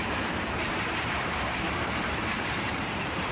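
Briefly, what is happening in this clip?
A freight train rolling by, its wheels clattering on the rails in a steady din.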